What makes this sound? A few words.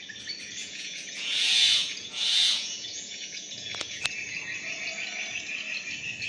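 animal call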